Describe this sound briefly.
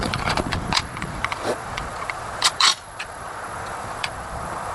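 Ruger Mini-14 semi-automatic rifle in 5.56/.223 firing ten shots.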